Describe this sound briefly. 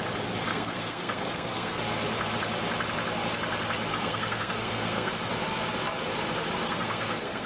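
A small engine running steadily with a rapid ticking, over a constant hiss.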